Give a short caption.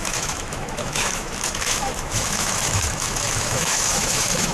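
Clear cellophane gift wrapping crinkling and crackling as it is pulled and torn open by hand, in quick irregular bursts.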